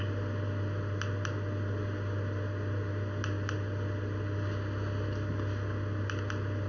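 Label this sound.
button click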